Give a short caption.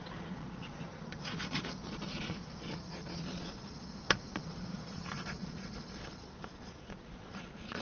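Graphite pencil scratching across a small acrylic-painted panel in short scribbled bursts.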